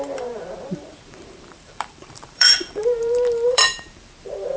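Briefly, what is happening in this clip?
A metal spoon clinking and scraping against a glass mixing bowl while stirring a batter.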